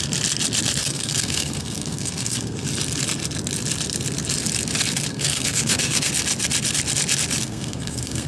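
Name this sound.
plastic bag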